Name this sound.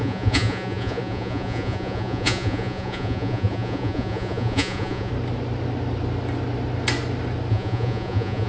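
timing chain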